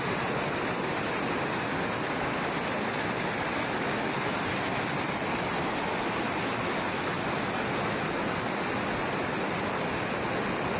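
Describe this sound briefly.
Shallow mountain stream rushing over boulders and small rapids, a steady loud rush of water.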